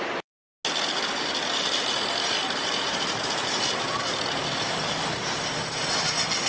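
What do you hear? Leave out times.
Low-floor Combino tram rolling past on street rails, with a steady rolling noise and a faint high squeal from the wheels.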